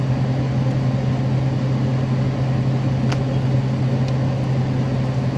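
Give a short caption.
Kitchen exhaust fan running steadily: a low hum under an even rush of air, with a couple of faint ticks.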